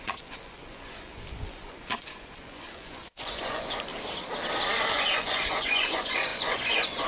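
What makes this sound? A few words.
chicken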